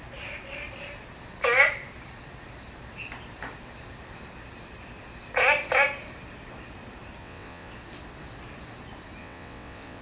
Frogs chirping, at the Hostel
Zoom H2n MS+XY